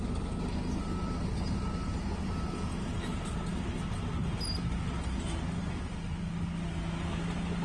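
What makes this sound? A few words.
bulldozer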